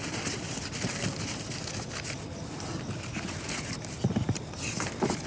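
Small folded paper slips faintly rustling and crinkling as they are unfolded by hand, with scattered short crackles.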